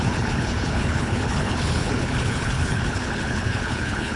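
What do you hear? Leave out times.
A motor engine idling steadily, a low even hum.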